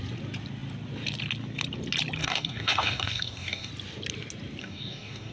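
A hand sloshing in shallow pond water and lifting out a handful of freshwater snails, with a cluster of small splashes and drips about a half to three seconds in. A steady low hum runs underneath.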